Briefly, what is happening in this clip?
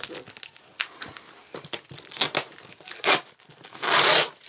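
Packing tape being ripped off a cardboard box by hand in many short, irregular tears, with clear plastic wrap crinkling between them.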